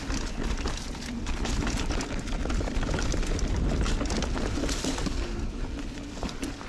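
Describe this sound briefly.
Giant Trance 29 mountain bike ridden fast on dirt singletrack: Maxxis tyres rumbling over the trail, with many sharp clicks and knocks as the bike rattles over roots and bumps, and wind buffeting the camera microphone.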